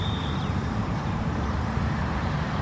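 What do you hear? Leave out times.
Steady low outdoor rumble.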